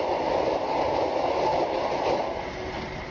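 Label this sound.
car engine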